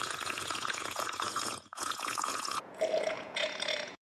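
Loud slurping from a mug: one long slurp, a brief break about two seconds in, then a second slurp followed by shorter slurps and swallows near the end.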